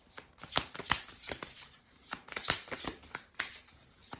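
A deck of oracle cards being shuffled by hand: a run of irregular, crisp card snaps and slaps, a few each second.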